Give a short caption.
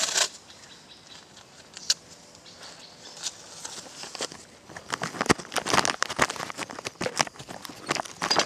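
Close handling noise: rustling and crackling with sharp clicks and scrapes.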